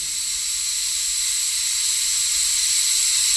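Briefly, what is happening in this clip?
A steady high-pitched hiss, like white noise, slowly swelling louder throughout.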